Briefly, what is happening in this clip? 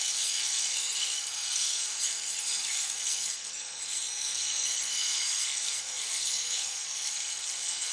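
Harsh, steady hissing rasp of brickwork being abraded by a hand-held tool, rising and falling in intensity as the tool works the brick face and joints.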